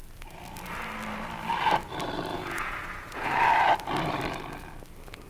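Siberian tiger growling and snarling in rough bursts while guarding its meat at feeding time; the loudest snarl comes about three and a half seconds in.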